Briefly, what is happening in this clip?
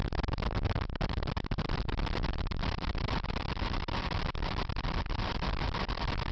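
Motorcycle riding at speed: loud, steady, fluttering wind rush on the bike-mounted camera's microphone, with the engine running underneath and a faint steady whine.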